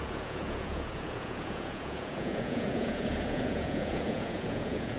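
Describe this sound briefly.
Fast trout-stream water rushing over rocks close by, a loud, steady churning noise.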